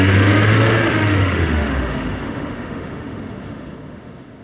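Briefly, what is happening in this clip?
A few sharp clicks.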